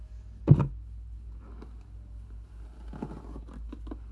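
Hands and a paddle hairbrush rustling and scraping through long hair as it is gathered and brushed up into a ponytail, in a few soft strokes. One brief, loud thump comes a little under a second in.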